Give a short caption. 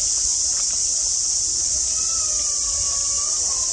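Steady, high-pitched chorus of cicadas.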